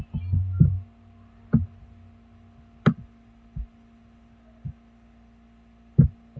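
Computer mouse clicks and soft low thumps of handling near the microphone, irregular and scattered, with one sharper click about three seconds in, over a faint steady electrical hum.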